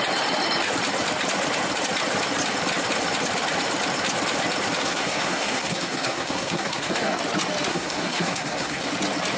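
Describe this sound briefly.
Vintage stationary engines running, with a steady, rapid knocking beat.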